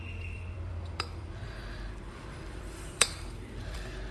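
A spatula stirring dry flour and spices into a little water in a metal bowl, with soft scraping and two sharp clinks against the bowl, about a second in and, louder, about three seconds in.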